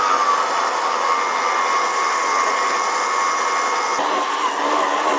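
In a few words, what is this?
stand mixer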